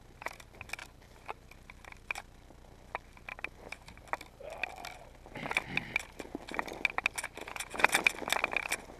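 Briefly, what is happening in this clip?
Mountain bike rattling and clattering as it rolls down a snow-covered trail, with tyres crunching over snow and ice and a dense run of irregular clicks and knocks from the bike.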